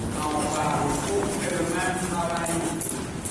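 Hoofbeats of a ridden horse on the sand footing of an indoor arena as it passes close by, with faint voices in the background.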